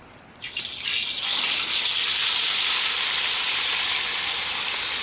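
Whole tilapia lowered into a pan of hot oil, the oil crackling, then breaking into a steady frying sizzle about a second in.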